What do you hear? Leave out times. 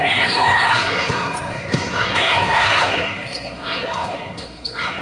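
Basketball bouncing on a hardwood gym floor during play, with voices calling out, all echoing in a large gymnasium.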